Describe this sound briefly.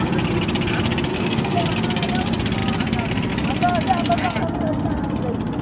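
A single-engine cargo trawler's engine running steadily as the boat passes under way.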